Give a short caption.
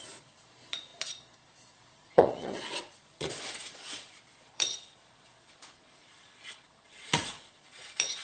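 Hand-work handling sounds while a thin wooden cello rib is fitted around the block of a clamped building jig: irregular sharp knocks and clicks with short bits of rubbing.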